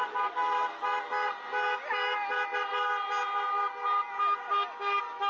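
Several car horns honking at once in a celebration convoy. Some give quick repeated toots, two or three a second, over others held longer at different pitches.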